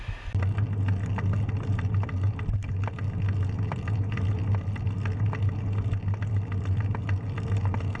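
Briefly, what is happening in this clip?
Steady low rumble of wind and road noise on a bicycle-mounted camera while riding.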